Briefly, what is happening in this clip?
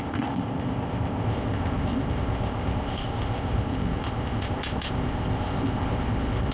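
Small plastic toys handled by hand: about a dozen light, scattered clicks and taps of plastic, over a faint steady hum.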